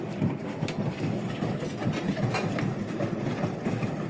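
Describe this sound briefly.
Brandt 522 top-loading washing machine in its wash cycle: the motor runs and the drum turns wet laundry with water sloshing.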